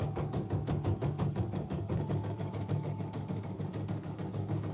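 Portable embroidery machine stitching at a steady rapid rate, about ten needle strokes a second, over its motor's steady hum. The machine has just been repaired after arriving totally dead, and it is running smoothly.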